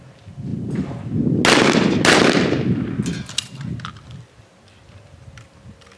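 Two shotgun shots about half a second apart, a skeet double. Each shot is sharp, and the two echo off together.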